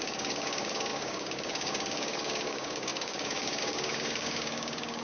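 Small single-cylinder lawnmower engine running steadily with a rapid, even beat. It is fitted with a GEET closed-loop rig that pipes its exhaust back into the intake.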